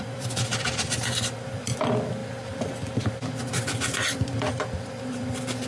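Chef's knife slicing an eggplant into rounds on a wooden cutting board: scratchy rasps as the blade cuts through, with a few sharp knocks as it meets the board, the loudest about four and four and a half seconds in.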